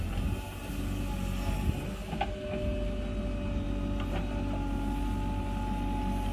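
Diesel engine of a JCB backhoe loader running steadily under load while its arm and bucket dig soil from a trench. A high steady whine over the engine changes pitch a few times, and there are a few short knocks, one about two seconds in and another about four seconds in.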